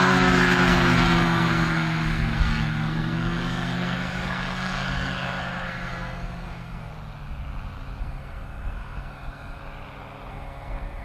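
Weight-shift microlight trike's engine and propeller at full power on takeoff, fading steadily as the aircraft climbs away, its pitch sinking a little as it goes.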